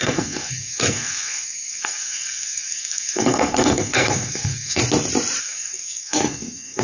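Crumpet thins frying in butter in a small frying pan, a steady sizzle. A metal spatula and the pan knock and scrape a dozen times, most in a quick cluster about three and a half seconds in.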